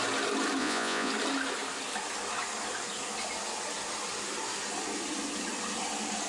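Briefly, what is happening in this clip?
Toilet flushing.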